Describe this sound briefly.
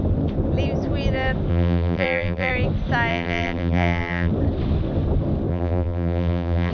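A sailboat's inboard engine running steadily under wind noise on the microphone.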